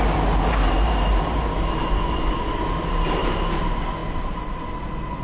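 Siemens Inspiro metro train standing at the platform, its equipment humming with a steady high whine. A sharp clunk comes about half a second in as its doors and the platform screen doors slide open.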